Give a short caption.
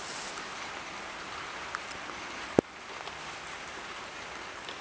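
Light rain falling steadily, with two sharp clicks.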